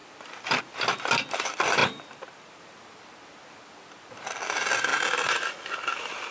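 Handling noise of a camera being moved and set down on carpet: a quick run of clicks and knocks, then a longer scraping rustle a few seconds later.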